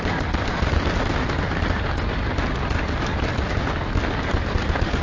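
Fireworks display firing a dense barrage: rapid, overlapping booms and crackles with no break, a little louder about a second in and again near the end.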